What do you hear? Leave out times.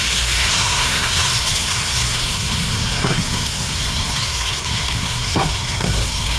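Thick steak and steak fries sizzling on a hot Blackstone griddle, a steady high hiss throughout. A few sharp clicks come from the metal spatula and knife against the steak and the griddle top.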